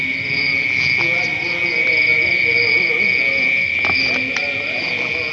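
A chorus of night insects: a steady high trill with a higher chirp pulsing about three or four times a second over it. A few brief clicks and rustles about three and a half seconds in come from hands handling the cactus flowers.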